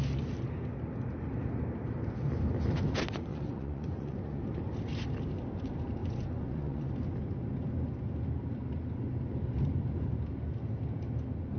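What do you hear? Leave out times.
Road and engine noise inside a moving car: a steady low rumble that swells a few times.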